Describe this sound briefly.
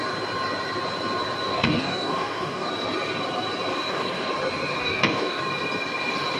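Shrink-sleeve labeling machinery running: a steady mechanical noise with a constant high whine.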